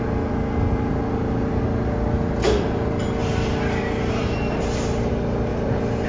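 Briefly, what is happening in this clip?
An R62A subway train standing at the platform, its equipment giving a steady electrical hum.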